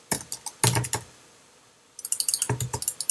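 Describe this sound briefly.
Typing on a computer keyboard.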